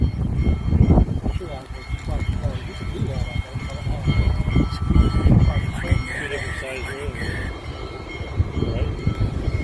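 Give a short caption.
Outdoor background of a waiting crowd talking at a distance, with wind on the microphone and the faint sound of a distant steam locomotive approaching slowly.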